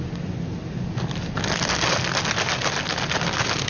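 Plastic bag holding chicken legs in seasoned flour being shaken to coat them. The plastic crinkles rapidly, starting about a second in and getting louder.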